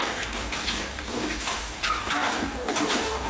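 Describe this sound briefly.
Clattering and clinking of broken tile and debris on a hard floor, sharp knocks throughout.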